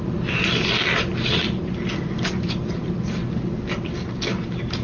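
Close-up sounds of someone biting into and chewing king crab leg meat: a run of crackles and clicks, busiest in the first couple of seconds, then scattered mouth clicks over a steady low hum.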